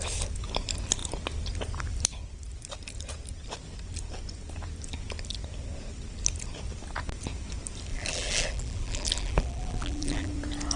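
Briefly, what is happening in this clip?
Close-miked eating: chewing, biting and crunching with many wet mouth clicks and smacks, over a steady low hum.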